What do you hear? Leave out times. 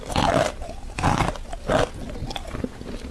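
Hard ice dusted with matcha powder being bitten and chewed close to the microphone.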